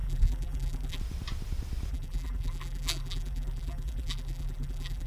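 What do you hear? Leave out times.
Small metal clicks and clinks of a steel spring being hooked back onto a gun-rack lock's cam by hand, with four dull knocks against the rack's steel plate, over a steady low hum.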